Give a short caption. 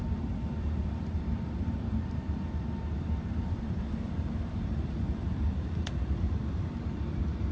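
Cabin noise inside an Airbus A380-800 at takeoff and in the initial climb: the four engines' steady low roar, with a few steady hums running through it.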